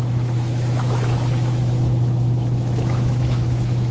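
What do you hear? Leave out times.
A motorboat's engine drone on the lake.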